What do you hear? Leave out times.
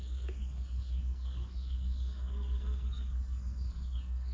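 Birds chirping and calling all through, with a steady high insect buzz, over a steady low rumble.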